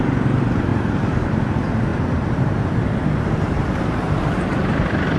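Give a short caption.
Street traffic, a steady rumble of passing motor vehicles.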